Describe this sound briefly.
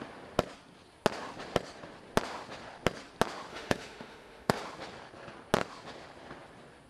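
A 63-shot, 20 mm compound firework cake firing.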